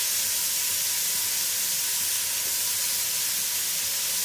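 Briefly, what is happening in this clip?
Ground masala and freshly added chopped vegetables sizzling steadily in a hot aluminium pot, an even hiss with no breaks.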